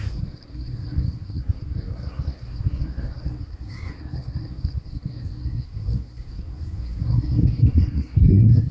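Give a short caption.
Outdoor field ambience: wind rumbling on the microphone.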